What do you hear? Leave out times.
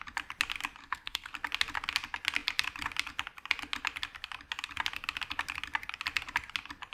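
Mechanical keyboard fitted with Alpaca linear switches being typed on quickly and without a break, a dense run of keystrokes with a few short pauses.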